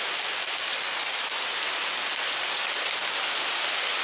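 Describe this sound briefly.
Sausages sizzling in a flat frying pan over a small wood fire: a steady hiss with frequent sharp pops and crackles.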